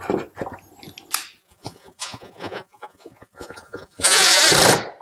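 Small clicks and creaks as a thin wooden trellis limb is stretched out against a jig. About four seconds in, a cordless drill-driver runs for under a second, driving a screw to lock the bent limb in place.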